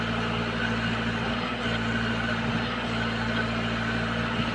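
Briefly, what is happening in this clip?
JCB 3DX backhoe loader's diesel engine running steadily as the backhoe arm digs, with about five short sharp knocks scattered through.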